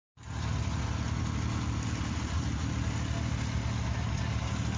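Passenger launch's engine running steadily under way, heard on board: a low, even drone with the hiss of water and wind over it.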